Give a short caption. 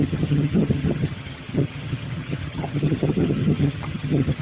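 Wind buffeting the microphone in irregular gusts on a moving wooden river boat, over a low rumble and hiss of air and water.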